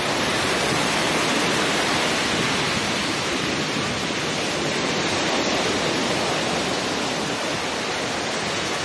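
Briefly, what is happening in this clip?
Surf breaking and washing up a sandy beach: a steady hiss that swells and eases slightly.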